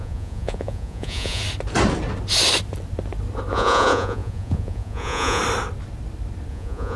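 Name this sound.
breathing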